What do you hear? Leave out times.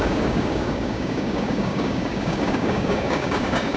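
Freight train cars rolling past: a steady rumble of steel wheels on rail with scattered clicks over the rail joints, swelling and easing as the cars go by.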